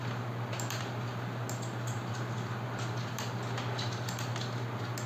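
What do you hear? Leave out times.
Irregular clicks of a computer keyboard and mouse as keys are pressed and the mouse button clicked, over a steady low hum.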